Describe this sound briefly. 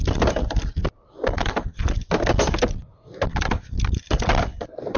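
Skateboard on a plywood mini ramp.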